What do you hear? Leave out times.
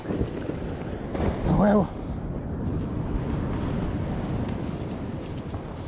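Wind on the microphone and surf, with several spells of a spinning reel being cranked as line is wound in, a fast fine whirring rattle.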